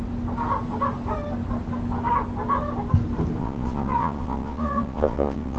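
Chickens clucking, faint: a run of short, repeated calls, over a steady low hum. A couple of sharp clicks come near the end.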